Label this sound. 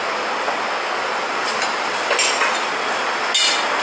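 dishes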